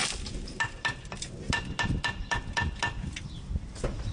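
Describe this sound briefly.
Hand tools chipping out brickwork and render.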